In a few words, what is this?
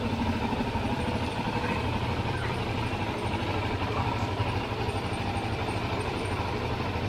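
motorcycle engine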